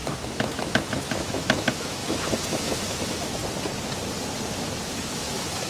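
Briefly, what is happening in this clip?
After a moment of silence, steady outdoor hiss with scattered light clicks and ticks, a few of them grouped together.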